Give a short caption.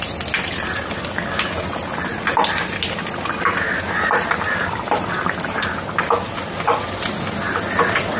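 Rice-flour appam deep-frying in hot oil in a kadai: a steady sizzle with frequent small pops and crackles.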